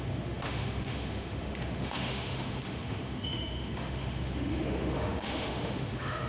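Badminton rackets striking a shuttlecock in a doubles rally: about six sharp cracks at irregular intervals, the loudest about five seconds in, echoing in a large sports hall.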